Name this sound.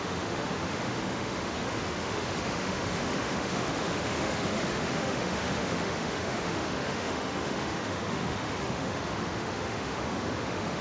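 ocean surf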